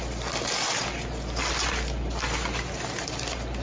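Newspaper wrapping rustling and crinkling as a wrapped potted orchid is picked up and handled, with the loudest rustle just before a second in and another near two seconds.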